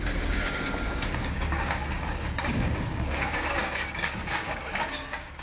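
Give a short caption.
Caterpillar 428F backhoe loader's diesel engine running under load, with scattered knocks and cracking of debris as the bucket dumps rubble into a truck and shoves against a kiosk.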